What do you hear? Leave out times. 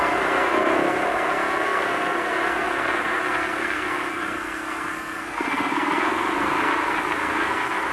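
Hanomag R12 tractor's single-cylinder two-stroke diesel running steadily under load while mowing grass with a finger-bar mower.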